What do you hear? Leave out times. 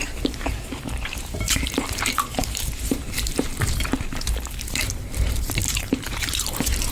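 Close-miked eating sounds: chewing and biting on makguksu noodles topped with boiled egg, radish and cabbage, with crisp crunches and sharp clicks of wooden chopsticks in the bowl.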